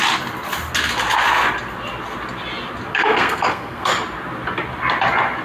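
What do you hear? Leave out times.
Combi blind being handled and fitted: scattered clicks, knocks and rattles from the headrail going into its brackets and the bead chain and clutch mechanism being worked.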